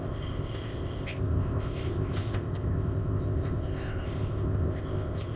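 Interior running noise of a Bombardier Talent 2 (DB class 442) electric multiple unit on the move: a steady low hum with the rush of the ride, a few faint high tones and occasional light clicks.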